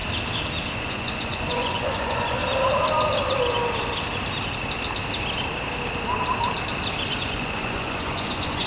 TaoMi Lane, Puli Township - Morning, mountain road
Early morning, Bird calls, Frogs sound, Sound of insects, Chicken sounds
Zoom H2n MS+XY
Nantou County, Puli Township, 桃米巷11號, 30 April 2015